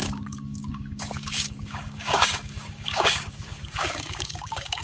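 Shallow muddy water splashing and trickling around a woven bamboo basket, with about five separate short splashes.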